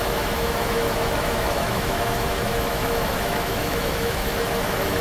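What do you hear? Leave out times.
Mercedes-Benz Tourismo coach driving at speed: a steady mix of tyre, wind and engine noise.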